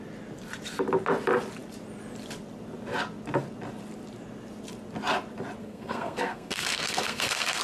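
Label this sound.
knife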